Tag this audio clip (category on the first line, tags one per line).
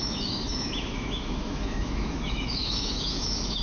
Soundscapes > Nature
weather-data
nature
soundscape
alice-holt-forest
Dendrophone
natural-soundscape
data-to-sound
sound-installation
field-recording
raspberry-pi
modified-soundscape
artistic-intervention
phenological-recording